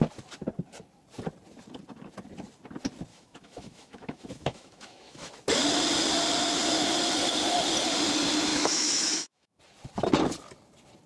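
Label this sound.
circular saw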